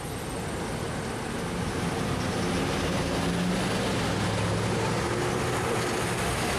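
Road traffic: cars and a van driving past over a railroad crossing, tyre noise with an engine hum that swells to its loudest about three and a half to four and a half seconds in.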